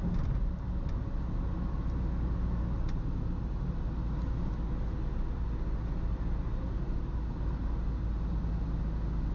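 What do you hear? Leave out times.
2008 Skoda Octavia 1.9 TDI four-cylinder diesel driving in town, heard as a steady low engine drone with tyre and road rumble.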